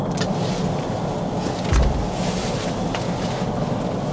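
Handling noise on a hand-held camera: one dull thump about two seconds in and a few faint clicks over a steady low hum and hiss.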